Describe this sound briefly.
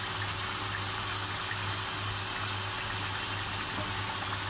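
Samosas deep-frying in hot oil in a pan: a steady sizzle with small crackles and a low hum underneath. The samosas are already cooked and are browning over a raised flame.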